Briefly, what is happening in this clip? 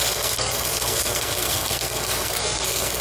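Pancakes frying in a frying pan greased with cooking spray.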